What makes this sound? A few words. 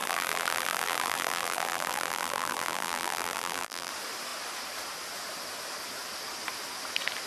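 stream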